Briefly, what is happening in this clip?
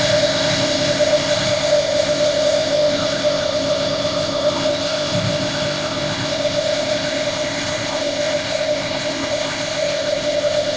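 CNC router spindle running with a steady whine while a fine engraving bit carves relief detail into a wooden panel.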